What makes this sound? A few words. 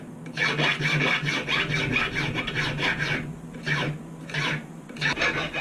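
file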